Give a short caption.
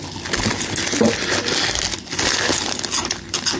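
Disposable plastic glove crinkling and rustling as a fried chicken drumstick is handled close to the microphone, with crunching bites and chewing of the crispy coating.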